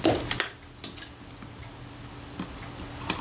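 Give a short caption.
Small metal clicks and taps from a jeweller's screwdriver and tiny screws against the metal body of a Kodak Retina Reflex IV camera as screws are taken out.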